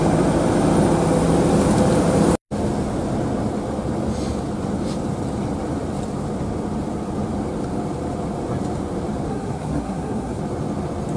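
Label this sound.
motorcycle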